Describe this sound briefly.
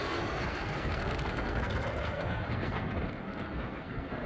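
Blue Angels' twin-engine F/A-18 jets passing in formation.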